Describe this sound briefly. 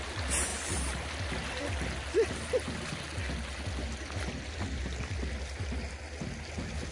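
Shallow stream water flowing over rock, heard as a steady rushing, over a low rumble of wind on the microphone.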